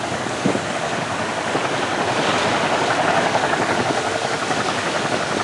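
CH-47 Chinook tandem-rotor helicopter taxiing, its rotors and turbine engines running as a steady, fast chop that swells slightly midway.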